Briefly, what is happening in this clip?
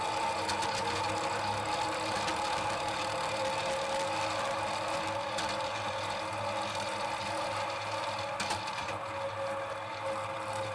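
Ride-on miniature garden-railway train running along its track, a steady mechanical hum with two held tones, mixed with wheel-on-rail noise and a few faint clicks.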